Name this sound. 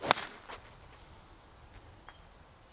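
golf club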